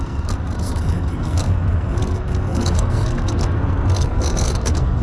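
Cycling on a paved path, heard from a camera on the moving bike: a steady low rumble of wind and road noise, with repeated short rattles and scrapes throughout.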